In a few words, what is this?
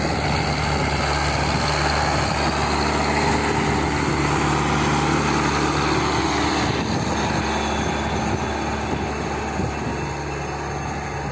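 tractor engine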